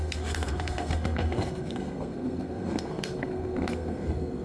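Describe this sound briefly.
Thin paper instruction leaflet crinkling and crackling as fingers unfold and turn it over.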